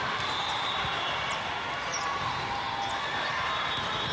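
Steady din of a large hall full of volleyball play: many voices at once and scattered thuds of volleyballs being hit and bouncing on the court floor.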